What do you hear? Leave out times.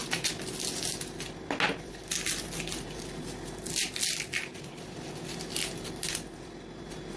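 Dry coconut husk being scraped and its fibres torn away, heard as irregular bursts of scratchy crackling. A couple of sharp knocks come through.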